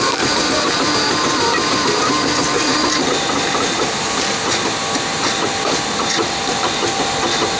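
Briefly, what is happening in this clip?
Wooden-framed Ultimaker 3D printer running a print: its stepper motors whine in several steady tones with fine rapid ticking.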